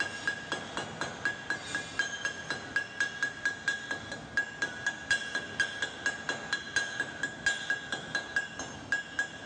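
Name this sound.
chipping hammer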